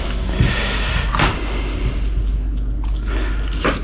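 Kitchen knife slicing through a red onion and knocking on a wooden cutting board: three short sharp knocks, the loudest about one and a half seconds in, over a faint steady low hum.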